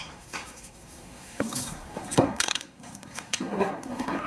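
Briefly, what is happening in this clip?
Kitchen handling sounds.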